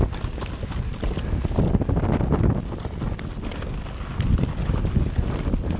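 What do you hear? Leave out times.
Kona mountain bike descending a rough, rocky trail at speed: tyres crunching and clattering over loose stones and the bike rattling with each hit, under heavy wind rush on the microphone.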